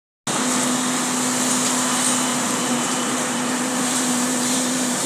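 Concrete mixer-pump machine running steadily while it pumps concrete up the pipeline to a roof slab: a constant mechanical drone with an even low hum, coming in abruptly about half a second in.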